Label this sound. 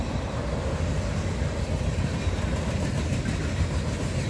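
freight train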